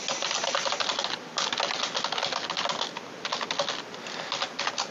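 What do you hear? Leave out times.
Typing on a computer keyboard: runs of quick keystrokes in bursts, broken by brief pauses.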